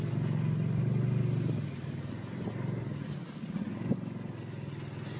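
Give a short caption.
Snowmobile engine running under load, its pitch rising and falling with the throttle.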